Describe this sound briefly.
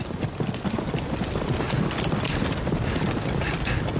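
Many soldiers running together across a field: a dense patter of footfalls with their equipment rattling and knocking.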